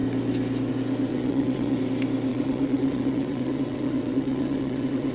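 Delta 46-700 wood lathe running steadily at one of its lower speed settings, about 800 RPM: an even motor-and-belt hum with a fast flutter.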